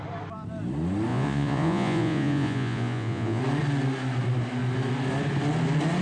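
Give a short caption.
Car engine accelerating hard from a launch, its pitch climbing and dropping several times as it shifts up through the gears.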